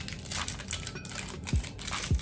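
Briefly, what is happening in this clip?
Plastic candy wrapper crinkling and tearing as it is opened by hand.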